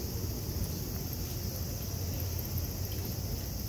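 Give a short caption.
Evening outdoor ambience: a steady chirring of insects over a low, constant rumble of distant traffic.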